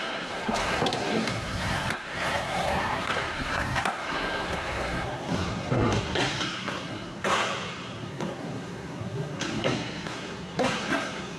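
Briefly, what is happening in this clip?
Skateboard wheels rolling over smooth skatepark ramps, with many sharp clacks of the boards: tail pops, landings and board impacts, spread irregularly throughout.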